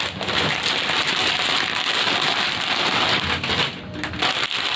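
Plastic packaging crinkling and rustling as a black plastic courier bag is opened and plastic-wrapped items are pulled out, with a short lull about three and a half seconds in.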